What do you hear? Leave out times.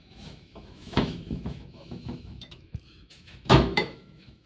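Irregular metallic knocks and clanks from stainless steel parts of a Rancilio Classe 5 espresso machine being handled during disassembly.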